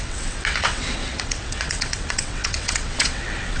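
Keys being pressed on a TI-84 Plus graphing calculator: a run of about ten light clicks spread over three seconds.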